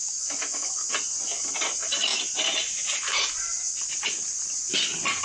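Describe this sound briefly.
Steady high insect drone.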